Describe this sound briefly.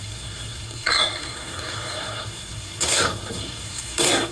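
Potatoes and chopped spring onions frying in oil with a low steady sizzle.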